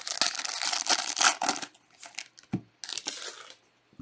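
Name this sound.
card pack wrapper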